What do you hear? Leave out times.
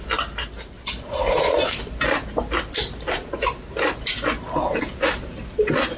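Close-miked eating sounds of aged-kimchi rice wraps being chewed: irregular wet mouth clicks and smacks.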